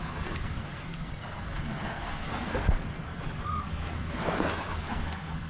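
Beach ambience: waves washing over a low, steady hum, with one sharp thump about two and a half seconds in.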